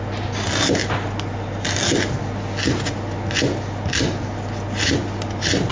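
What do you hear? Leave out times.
Kitchen knife cutting tomato into chunks on a wooden cutting board.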